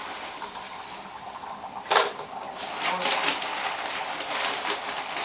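Dry ice dropped into a pot of boiling water, bubbling and hissing vigorously as it throws off fog, with a sudden louder surge about two seconds in.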